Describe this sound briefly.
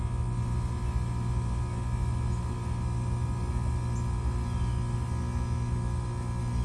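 Carrier 38YCC heat pump outdoor unit running with a steady hum, with fixed tones over it that hold level throughout.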